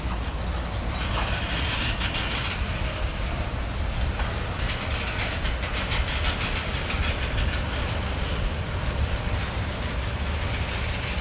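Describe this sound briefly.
Freight cars rolling slowly past, mostly tank cars and a covered hopper: a steady rumble of steel wheels on rail with a hiss, and faint clicking as the wheels cross rail joints.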